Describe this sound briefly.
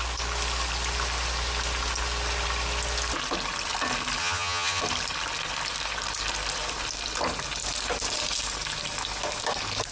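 Pastéis deep-frying in very hot fat in a pan as they brown and crisp, a steady crackling sizzle.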